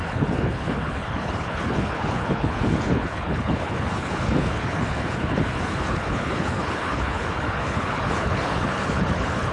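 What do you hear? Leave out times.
Wind rushing and buffeting over the microphone of a motorcycle riding at highway speed, with the motorcycle's engine and tyre noise under it.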